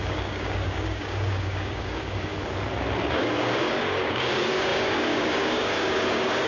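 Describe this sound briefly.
Nitro funny car engines idling with a steady low drone.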